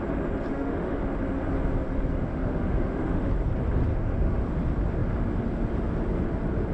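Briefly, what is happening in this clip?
Lyric Graffiti e-bike riding along, with steady wind rush on the microphone and the electric motor's thin whine over it. The whine's pitch drifts slowly with road speed.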